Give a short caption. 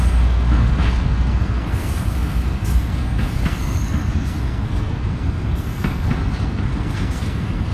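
Freight cars of a Florida East Coast Railway intermodal train, flatcars carrying highway trailers and containers, rolling past with a steady heavy rumble. Short high-pitched wheel squeals come and go over the rumble.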